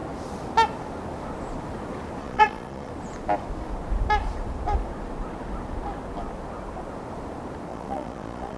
Otsego County Park, County Park Road, Gaylord, MN, USA - snow geese in flight
Recorded using a Zoom H1.